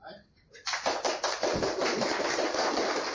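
Audience applauding, starting about half a second in.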